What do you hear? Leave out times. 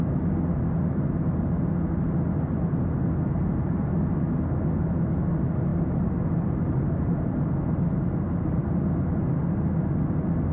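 Steady in-flight cabin noise of a Boeing 737-800 heard from a window seat beside the wing: a low, even drone of its CFM56-7B turbofan engine and the air rushing past, with no change in pitch or level.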